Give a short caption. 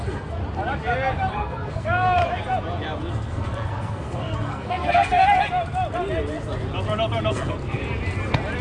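Players and spectators calling out and chatting across a softball field, with no clear words.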